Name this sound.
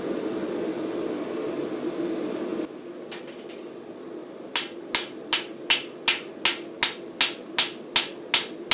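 hammer on anvil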